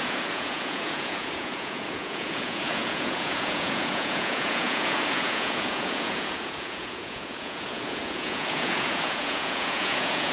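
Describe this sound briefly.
Sea surf washing onto a beach.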